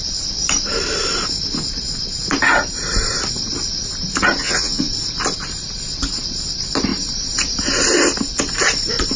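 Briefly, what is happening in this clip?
Close-up eating sounds from someone eating fish by hand: chewing, lip smacks and sharp mouth clicks.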